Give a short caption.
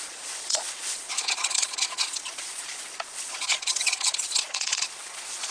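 Irregular clinks, taps and scraping of small rusty cast-iron camp-stove parts being handled, wiped with a rag and set down.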